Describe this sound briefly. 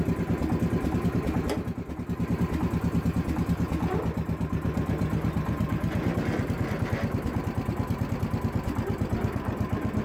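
Wheel Horse Raider 10 garden tractor's single-cylinder engine running steadily with an even firing beat while the tractor is driven, soon after a cold start.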